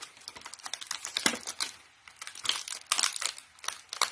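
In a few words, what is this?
plastic packaging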